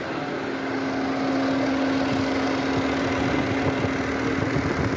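Volkswagen Vento's electric radiator cooling fan running with a steady hum over the idling engine, getting louder over the first second or two. The fan is working again, its motor fitted with new bearings.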